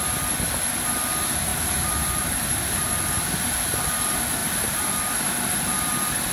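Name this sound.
warning beeper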